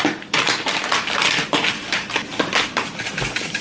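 A run of irregular clicks and taps, about two or three a second, from seasoning containers and a plastic packet being handled at a table.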